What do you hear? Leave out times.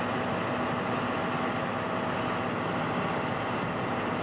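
ED76 electric locomotives and blue sleeper coaches rolling past on the rails with a steady rumble.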